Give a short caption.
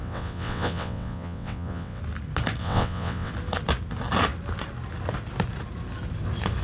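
Scissors snipping through the plastic wrap and packing tape of a parcel, with the plastic crinkling.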